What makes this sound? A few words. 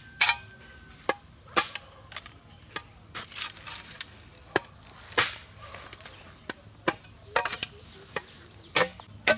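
wood chopping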